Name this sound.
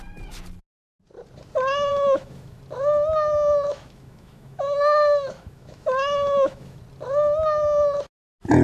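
cat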